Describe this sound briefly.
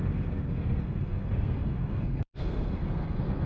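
Sea-Doo jet ski engine running steadily at idle.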